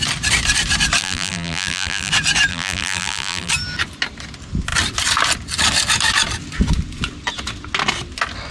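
A wide metal scraper blade scraping old grease and grime off the steel front axle spindle of a 1962 Ford F600, in many short, irregular strokes.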